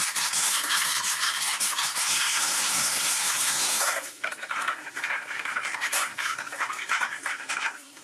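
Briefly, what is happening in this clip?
Twin-shaft shredder's toothed blades crushing and tearing hard plastic: a dense, loud crackle of snapping and cracking plastic with sharp knocks.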